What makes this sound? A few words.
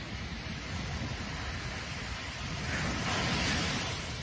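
ocean waves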